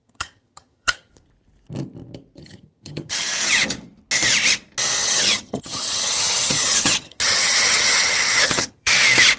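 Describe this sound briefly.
Hand-tool work on metal parts: irregular clanks and rattles.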